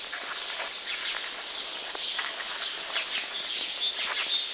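Birds chirping: many short, high calls overlapping one another, with a thin high whistle near the end.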